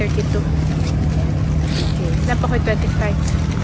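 An engine running steadily nearby, a low continuous hum, with voices talking in the background.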